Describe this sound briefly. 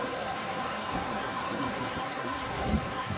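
Steady hum of running injection-moulding machinery: several steady tones over a low rumble.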